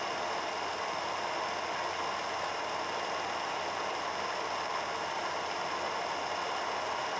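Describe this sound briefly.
Film projector running steadily: an even mechanical whir with a faint high whine, unchanging throughout.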